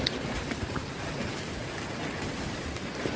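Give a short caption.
Steady rain falling, an even hiss with a few faint scattered ticks of drops.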